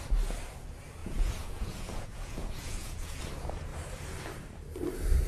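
Writing: irregular soft scratching and rubbing strokes, with a few small knocks.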